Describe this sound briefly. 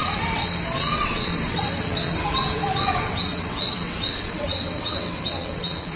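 A squirrel's repeated chirping call.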